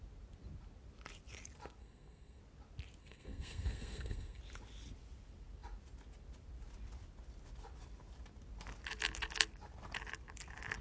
Sound effects > Animals
Cat eating dry-food (croquettes)
Subject : A elderly female Cat called "minette" eating dry catfood. Date YMD : 2025 04 22 Location : Gergueil France Hardware : Tascam FR-AV2 Rode NT5 handheld. Weather : Processing : Trimmed and Normalized in Audacity. a HPF might have been applied.
Cat, croquettes, dryfood, eating, elderly, female, food, FR-AV2, NT5, Rode, Tasam